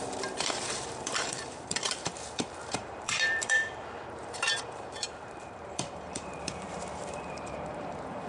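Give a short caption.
Folding entrenching tool digging into forest soil and leaf litter.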